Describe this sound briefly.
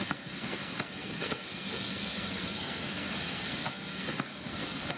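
Heritage railway passenger coaches rolling past close by: a steady rumble, with the wheels clicking over the rail joints.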